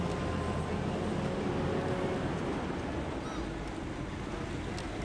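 Engine of a six-wheeled WWII armoured car running steadily as it drives slowly across a grass field, a low steady drone.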